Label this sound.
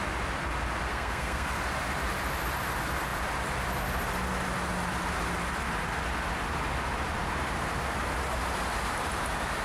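traffic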